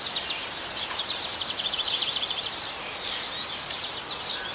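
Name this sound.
songbird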